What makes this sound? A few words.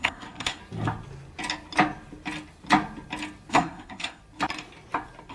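engine hoist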